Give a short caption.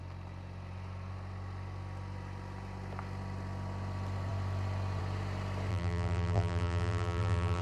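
Utility vehicle's engine running steadily while it tows a portable sawmill away.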